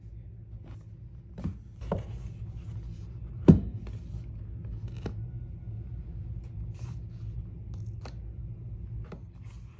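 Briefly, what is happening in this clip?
Cardboard phone boxes and paper inserts being handled on a wooden tabletop: scattered taps, slides and light clicks.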